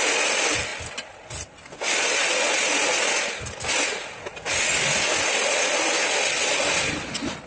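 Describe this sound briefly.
Electric arc welding.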